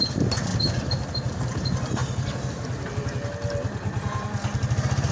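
The motorcycle engine of a sidecar tricycle runs at low speed with a rapid, even beat, heard from inside the sidecar.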